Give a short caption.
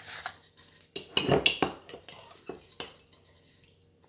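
Metal spoon clinking and scraping against a glass jar while applesauce is spooned into small plastic cups, with plastic cups and lids knocked and set down on a countertop. The sounds come as scattered clinks and knocks with short quiet gaps between them.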